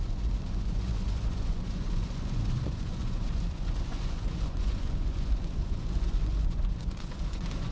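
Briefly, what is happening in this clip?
2013 Toyota Fortuner's 3.0-litre D4D turbo-diesel four-cylinder running while the vehicle is driven, a heavy low rumble under a steady hiss of tyres and rain on a wet road.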